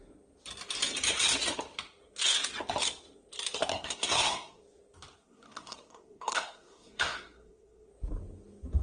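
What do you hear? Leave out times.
Household items being handled in a kitchen: an irregular run of clattering knocks, scrapes and rustles from plastic containers and kitchen things being moved.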